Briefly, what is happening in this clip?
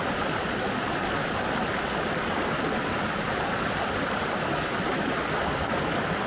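Mountain stream flowing.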